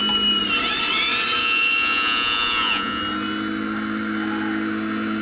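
Radio-controlled Hitachi Zaxis 870 model excavator running: a steady motor whine, with a higher whine that rises and falls in pitch as the boom and arm move, loudest about one and a half seconds in.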